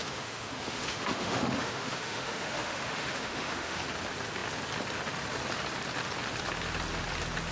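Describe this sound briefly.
Steady rain falling.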